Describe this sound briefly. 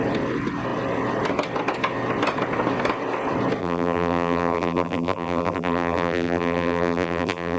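Small clicks and scrapes of a screwdriver backing screws out of the plastic cover of a split air conditioner's indoor unit, over a steady hum and whir.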